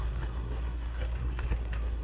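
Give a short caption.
Motorcycle running steadily on the move, under a constant low rumble, with scattered short knocks from the ride over rough ground.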